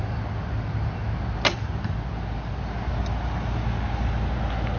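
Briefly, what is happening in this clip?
Kaya Black Cat Korean horsebow shot with a thumb release.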